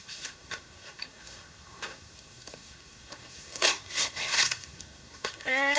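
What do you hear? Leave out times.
Toy packaging being opened by hand.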